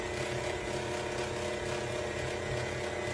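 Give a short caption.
Electric mixer motor running steadily, beating eggs into creamed butter and sugar.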